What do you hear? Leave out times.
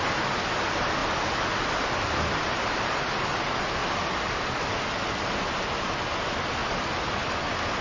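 Steady rain falling outdoors, an even, unbroken hiss.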